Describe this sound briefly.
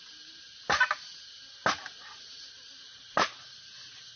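Machete chopping bamboo.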